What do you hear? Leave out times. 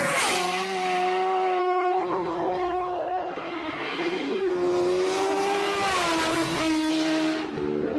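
Racing engines at high revs on a road circuit.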